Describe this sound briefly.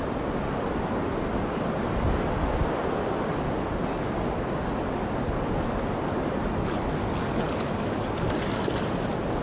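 Fast river water rushing and churning past a concrete wall below the dam's compensating gates, the river running unusually high and fast.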